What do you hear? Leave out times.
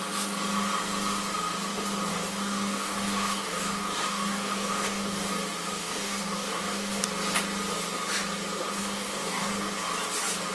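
Electric potter's wheel running with a steady low motor hum that swells and fades in an even rhythm, with a few faint clicks.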